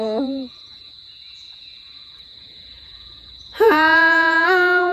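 A woman singing solo in Thái folk style with long, steady held notes. One note ends under a second in, then for about three seconds there is only a steady high insect drone. A new long held note starts near the end, scooping up into pitch.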